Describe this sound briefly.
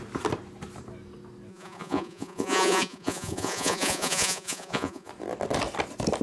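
Cardboard trading-card box being opened by hand: scattered taps and clicks.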